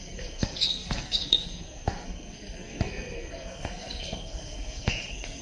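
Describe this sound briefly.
A basketball bouncing on an outdoor hard court.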